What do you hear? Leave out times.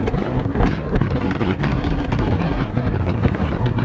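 Wind rushing over a car-mounted GoPro's microphone at highway speed, a steady heavy rumble mixed with tyre and road noise.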